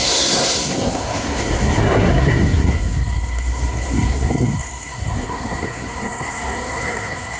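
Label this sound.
train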